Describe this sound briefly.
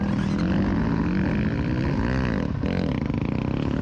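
Dirt bike engine heard from on the bike as it is ridden over rough grass, the revs rising and falling again and again with the throttle.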